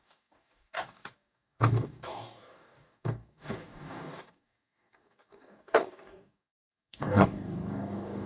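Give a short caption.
Heavy thuds and knocks as a large old electric motor is set down and shifted on a wooden workbench.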